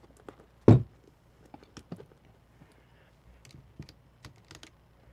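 Scattered light clicks and taps with one louder thump about half a second in: handling noise from a camera and a wristwatch held up close to the lens.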